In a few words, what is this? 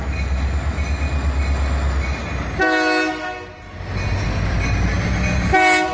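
freight train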